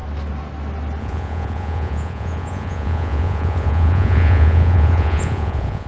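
Low engine rumble of a passing motor vehicle, swelling to its loudest near the end and then dropping away. A few faint, high bird chirps sound over it, in the middle and again near the end.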